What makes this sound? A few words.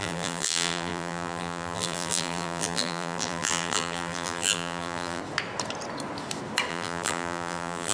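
hand tool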